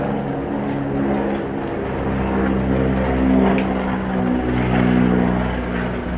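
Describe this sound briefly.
Propeller engines of a low-flying water-scooping firefighting aircraft droning overhead, the pitch slowly shifting as it passes.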